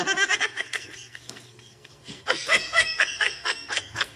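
A man laughing in two bouts of quick, breathy pulses, the first right at the start and the second, louder one from about halfway through.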